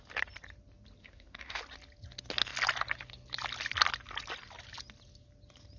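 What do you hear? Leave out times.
Hands sloshing and splashing in a shallow muddy puddle while scooping up snails, in short irregular splashes with light clicks of shell on shell.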